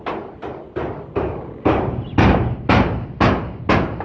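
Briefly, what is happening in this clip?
Footsteps on a pitched roof of corrugated steel roofing sheets.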